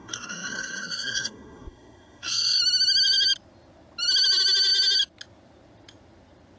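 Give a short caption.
Eurasian kestrel calling repeatedly at the nest box.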